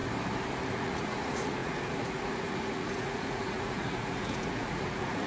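Steady mechanical hum and hiss of running equipment in the room, with a faint constant tone under it and no changes.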